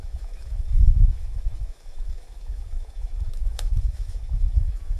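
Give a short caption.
Low, uneven rumble of wind buffeting the microphone.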